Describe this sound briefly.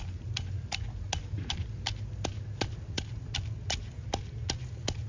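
Stone pestle pounding fresh red chilies in a stone mortar.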